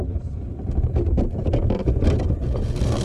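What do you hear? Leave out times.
Close-up handling noise of a camera being fitted inside a hard plastic RC truck body: a rapid string of knocks, clicks and scraping, with low rubbing rumble on the microphone.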